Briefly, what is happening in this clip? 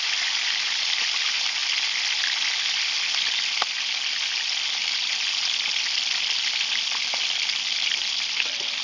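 Trout frying in hot oil in a skillet, a steady sizzle.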